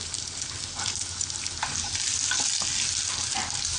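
Diced onions sizzling in hot oil in a nonstick pan as they are sautéed, stirred with a wooden spoon that scrapes and clicks against the pan. The sizzle swells a little about halfway through.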